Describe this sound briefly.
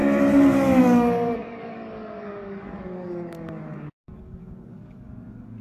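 A car flying past at speed, its engine loud and high.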